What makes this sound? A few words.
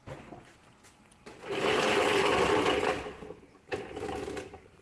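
small motor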